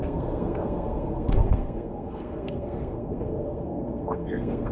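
River water sloshing and gurgling around a person wading deep in waders, with a louder thump about one and a half seconds in.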